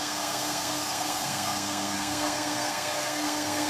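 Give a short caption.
CNC router spindle running with its bit cutting grooves into a wooden sheet: a steady whine and hiss of the spindle and cutting.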